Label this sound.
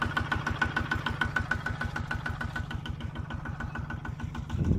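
tractor engine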